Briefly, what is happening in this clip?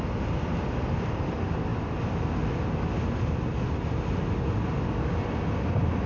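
Steady road and engine noise heard inside a car cruising at highway speed, mostly a low rumble.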